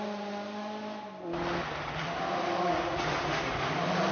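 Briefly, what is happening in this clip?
Rally car engines at high revs on a gravel stage, the pitch dipping and climbing again several times through gear shifts and throttle lifts.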